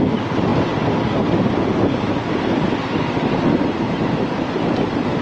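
Riding noise from a moving motorcycle on a steel truss bridge: a loud, steady rush of wind, engine and tyre noise with no single event standing out.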